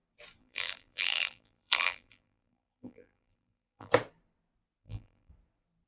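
Power drill run in three short trigger bursts just after a bit has been fitted, followed by a few light handling clicks.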